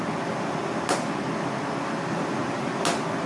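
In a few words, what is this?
clicks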